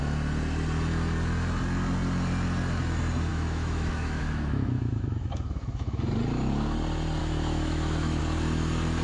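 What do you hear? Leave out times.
1999 Honda FourTrax 300 ATV's single-cylinder four-stroke engine running under throttle.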